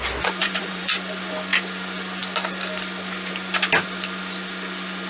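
Scattered clicks and light knocks as cylindrical lithium-ion cells, the opened plastic laptop battery case and a multimeter are handled and set down on a wooden board, the loudest knock about a second in and a cluster near four seconds. A steady low hum runs underneath from about half a second in.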